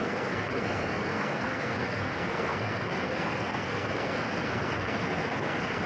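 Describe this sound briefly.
A small waterfall cascading over boulders and splashing into a rocky pool.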